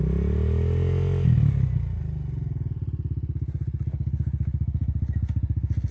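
Dirt bike engine revving up over the first second and a half, then dropping with a short louder burst and pulling at low revs in a steady chugging note as the bike crawls over rocks.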